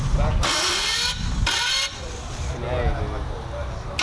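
Corvette's starter cranking the engine in two short bursts in the first two seconds without it catching, the sign of starter trouble. A low rumble runs throughout, with voices over it.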